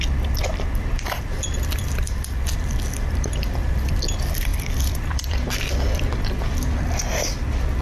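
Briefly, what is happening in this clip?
Close-miked eating sounds of red shrimp meat being bitten and chewed: many short wet clicks and smacks from the mouth, over a steady low hum.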